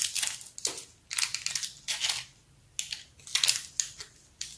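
Small plastic-wrapped packets being snipped open with kitchen scissors and unwrapped: a string of short, irregular crinkles and rustles of thin plastic.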